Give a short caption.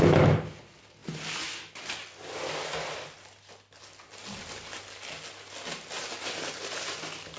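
Cardboard box being handled as a heavy 12 V AGM battery is taken out of it: flaps rustling and scraping, with a series of knocks and thuds.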